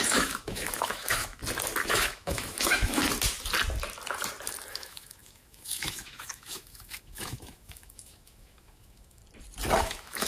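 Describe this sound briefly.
Hands squeezing, kneading and poking a large mass of sticky slime studded with foam beads: irregular wet squishing, clicking and crackling.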